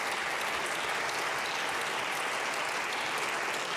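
Members of parliament applauding steadily in a large chamber.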